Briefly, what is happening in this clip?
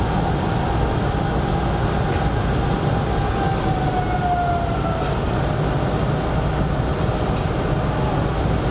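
Hanshin 5500 series electric train running: a steady rumble of wheels and motors.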